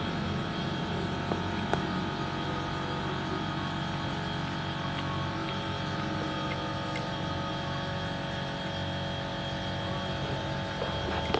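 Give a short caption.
Steady mechanical hum holding several fixed tones, like a running engine or workshop machine.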